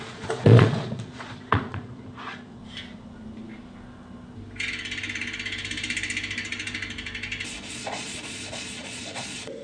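A Shimano Dura-Ace rear hub's freehub ticking rapidly as the wheel spins, the pawls clicking in a fast even run that softens partway through and stops near the end. Before it, a few knocks, the loudest about half a second in.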